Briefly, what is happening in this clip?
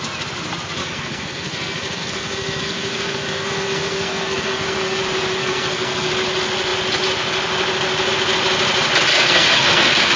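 Miniature railway train hauled by a small diesel-outline locomotive running toward and past close by: a steady mechanical drone that grows louder as it approaches.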